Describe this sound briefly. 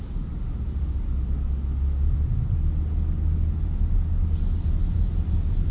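Low, steady rumble of a BMW X5 xDrive50i crawling over a dirt off-road course, coasting down the last hill with the driver's feet off the pedals. A few brief higher scrapes or rattles come and go.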